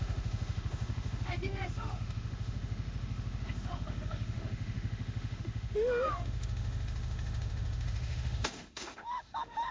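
An engine running at a steady idle with a fast low pulsing, with a few brief shouts over it. The engine sound cuts off abruptly near the end.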